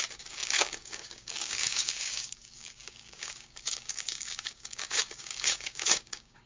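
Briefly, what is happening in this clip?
Foil trading-card pack wrappers being torn open and crinkled by hand, in repeated irregular crackly bursts.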